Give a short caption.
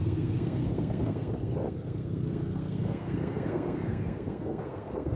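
Motor scooter running steadily while riding along a road, its engine rumbling under wind rushing over the microphone.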